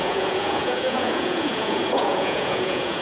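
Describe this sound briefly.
Passenger express train rolling slowly along a station platform, its running noise steady.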